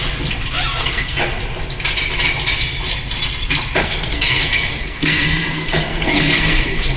two maintenance workers fixing a broken pipe, discussing their work, one of them heard of hearing, not saying much, the other talking a bit gibberish and cursing